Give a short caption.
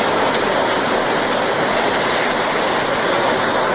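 Heavy downpour of rain with running water.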